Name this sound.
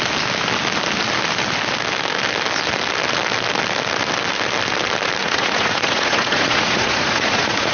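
rain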